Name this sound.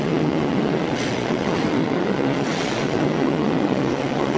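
electric train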